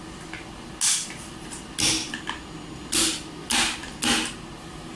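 LS MEC GMC-9 magnetic contactors clacking as they pull in and drop out under a PLC start/stop circuit. There are five sharp clacks, the first two about a second apart and the last three in quicker succession.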